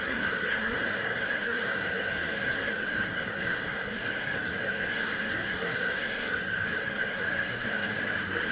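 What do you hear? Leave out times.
Motorcycle running at a steady cruising speed, its engine note holding even, with the steady rush of wind and road noise over the microphone.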